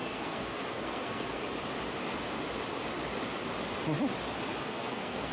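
Mountain stream rushing through a narrow rock gorge and pouring over a small fall into a pool: a steady rushing noise. A brief voice sound breaks in about three and a half seconds in.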